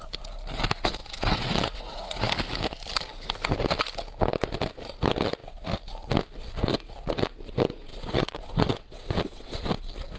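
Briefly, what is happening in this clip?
A person biting and chewing a mouthful of packed crushed ice.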